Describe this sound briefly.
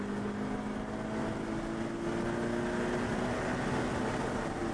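Car engine heard from inside the cabin while lapping a race circuit, its pitch repeatedly climbing under acceleration and dropping again through shifts and corners, over steady road and tyre noise.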